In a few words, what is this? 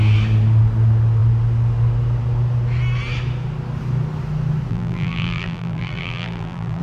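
bird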